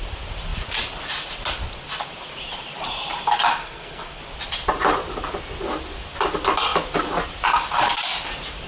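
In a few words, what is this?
rifle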